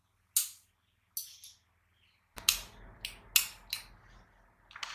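About eight short, crisp clicks and paper rustles at a desk, irregularly spaced, over a low steady room hum. The hum gets louder about two and a half seconds in.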